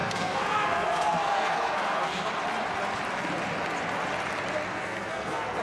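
Kendo bout on a wooden gym floor: fencers' shouts (kiai) over a steady hall crowd noise, with a few sharp knocks of shinai strikes or stamping feet in the first couple of seconds.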